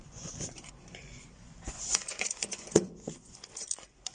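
Handling noise as a phone is picked up and moved, with rustling and a few soft knocks; the sharpest knock comes about three seconds in.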